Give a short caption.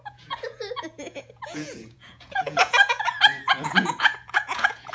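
Hearty human laughter in rapid, pulsing bursts.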